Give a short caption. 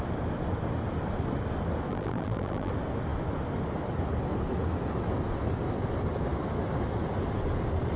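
Steady rush of a fast mountain creek running over rocks.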